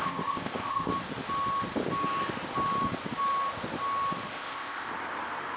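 Reversing alarm of a rough-terrain forklift beeping at one steady pitch, about one and a half beeps a second, over low knocks and the rumble of the machine working. The beeping stops about four and a half seconds in.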